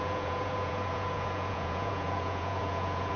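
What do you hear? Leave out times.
Steady cab noise of a vehicle cruising at highway speed: a constant engine hum and tyre and road noise, with a steady high-pitched whine over it.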